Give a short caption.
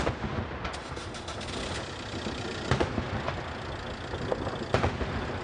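Daytime fireworks display.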